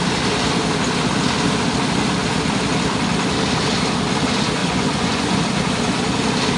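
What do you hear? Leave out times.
Truck-mounted mobile rice hulling machine (selep) running steadily under its engine, a constant loud mechanical noise that holds the same level throughout.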